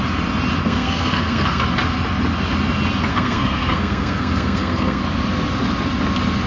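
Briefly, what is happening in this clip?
Hyundai 220 excavator's diesel engine running steadily under hydraulic digging load.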